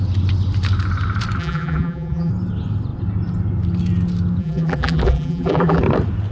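A hooked bass thrashing as it is unhooked beside the kayak, with a couple of loud bursts of splashing and knocking a little after five seconds in. A bird trills briefly about a second in.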